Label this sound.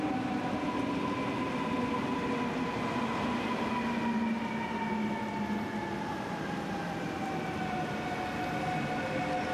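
electric train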